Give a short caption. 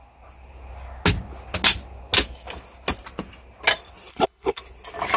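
Split dry kindling sticks clacking against each other as they are picked up and laid onto a pile. The knocks come at irregular intervals.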